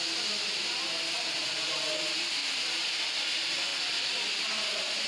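Steam locomotive letting off steam: a loud, steady hiss. Voices are faint underneath it.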